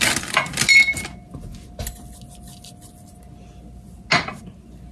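Kitchen items clattering and clinking as they are moved about on a counter during the first second or so, then a single sharp click about four seconds in, with a faint steady hum underneath.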